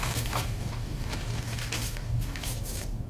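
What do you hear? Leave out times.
Banknotes rustling and crinkling in the hands as they are counted out and laid down on a bar, in a few short bursts. A low steady hum runs underneath.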